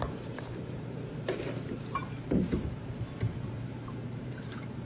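Silicone spatula scraping and pressing thick icing into a bowl: soft wet squishes and a few light knocks against the bowl, the loudest about two seconds in, over a steady low hum.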